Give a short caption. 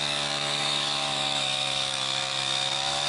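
Gas chainsaw running at high revs while cutting through thick ice. Its pitch dips again and again as the bar bogs down in the cut.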